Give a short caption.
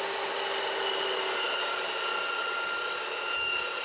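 Evolution S355MCS 14-inch dry-cut metal chop saw running with a steady high whine while its blade cuts slowly through metal pipe at a 15-degree miter.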